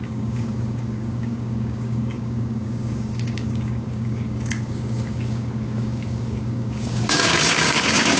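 Steady low electrical hum with a few faint ticks. About seven seconds in, a sudden loud rushing noise lasts nearly two seconds, as a startled cat leaps aside, then cuts off.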